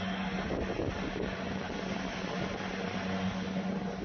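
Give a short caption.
Kubota DC70 rice combine harvester's diesel engine running at a steady hum while it cuts and threshes rice.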